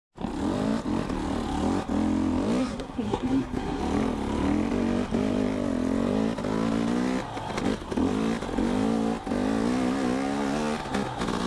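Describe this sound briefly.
KTM enduro dirt bike engine running under the rider, revving up and dropping back again and again as the throttle is opened and closed.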